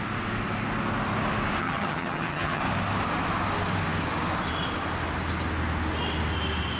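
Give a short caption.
Road traffic: a motor vehicle's engine running close by.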